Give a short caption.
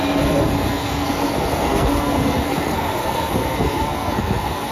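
Semi truck driving: a loud, steady rumble with rattling and clatter from the truck in motion.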